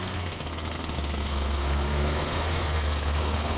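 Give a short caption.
Two-stroke racing kart engine running at race speed, close to a radiator-mounted onboard camera, its note rising and falling through the corners.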